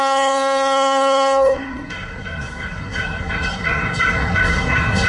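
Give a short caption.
A diesel freight locomotive's air horn sounds for a grade crossing: a long blast, a short one.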